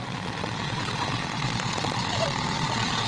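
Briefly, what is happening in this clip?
Mahindra 585 DI tractor's diesel engine running steadily.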